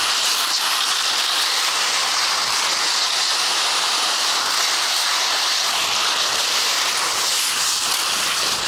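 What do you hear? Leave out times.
Steady rushing hiss of skis sliding downhill over snow, mixed with wind rushing over the microphone.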